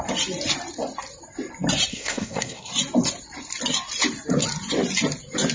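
Milk squirting in jets into a small steel pot during hand milking of a cow, a quick run of about two to three squirts a second that gets louder about one and a half seconds in.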